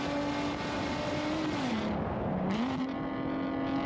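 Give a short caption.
Nissan 370Z's 3.7-litre V6 exhaust running hard at high revs, echoing in a tunnel.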